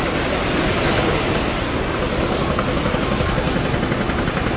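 Steady low rumble of a boat's engine running, with no sudden sounds or changes.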